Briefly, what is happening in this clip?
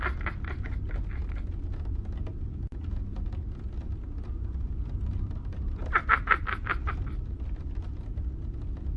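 Vape crackling during two inhales.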